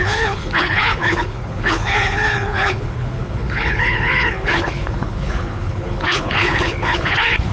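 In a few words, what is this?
cat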